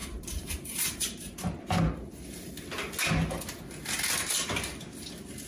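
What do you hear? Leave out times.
Scattered knocks and clacks of kitchen handling, a dozen or so sharp hits at irregular intervals with quiet gaps between them.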